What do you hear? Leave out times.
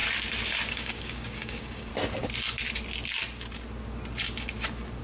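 Knife chopping red onion and bell pepper on a wooden cutting board: sharp knocks of the blade on the wood at irregular intervals, with softer cutting and rustling between them.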